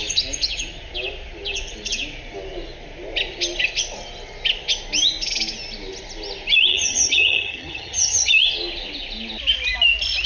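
Songbirds chirping and singing, many short, quick, sweeping high notes overlapping one another, over a fainter wavering lower layer. About nine and a half seconds in, a steady background hiss rises underneath.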